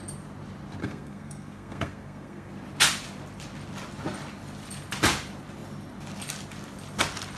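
Cotton saree fabric being handled and laid on a table: rustling with several brief, sharp sounds, the loudest about two and a half and five seconds in, over a steady low hum.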